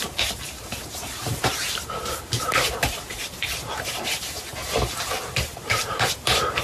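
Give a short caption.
Hands slapping and patting aftershave splash onto a freshly shaved face, with palms rubbing together: a faint, irregular run of short, wet slaps.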